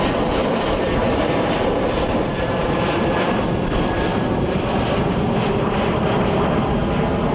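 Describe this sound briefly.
Qantas Airbus A330 jet airliner climbing out at takeoff power and passing overhead: a loud, steady jet engine roar with a high whine that slowly drops in pitch as it goes over.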